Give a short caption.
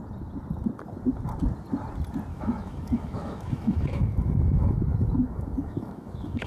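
Hoofbeats of a trotting horse on a sand arena surface.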